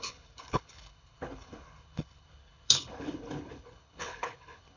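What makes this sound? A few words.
electric screwdriver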